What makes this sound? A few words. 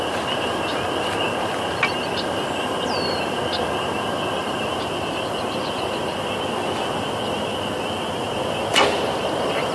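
outdoor ambience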